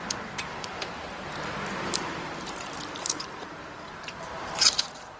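Crisp cracks of a raw yardlong bean being broken and bitten, with crunchy chewing close to the microphone. The loudest crunch comes about four and a half seconds in.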